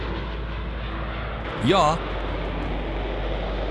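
Steady jet noise from an AV-8B Harrier's Rolls-Royce Pegasus turbofan as the aircraft flies and hovers.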